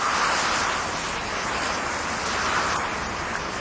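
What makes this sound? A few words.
rushing air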